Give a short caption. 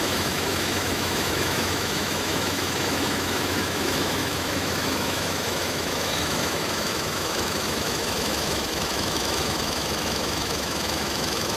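An air compressor running steadily with a low hum, under the hiss of a spray gun spraying paint.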